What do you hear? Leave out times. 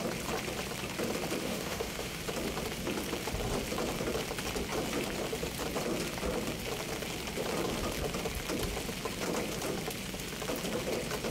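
Steady rain falling, with many small drops ticking and pattering on a surface.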